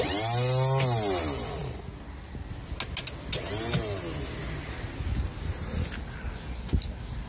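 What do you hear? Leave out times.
Electric motor of a Mercury outboard's hydraulic power-trim pump, wired straight to the battery through jumper leads. It makes a few short whirring runs.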